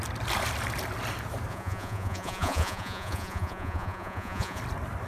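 Wind rumbling on the microphone, with a few short splashes as a hooked brown trout thrashes at the water's surface.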